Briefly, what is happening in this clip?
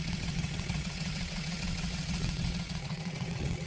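Saito FS-60R3 three-cylinder four-stroke radial model aircraft engine, running on glow fuel, turning its propeller at a steady, even speed.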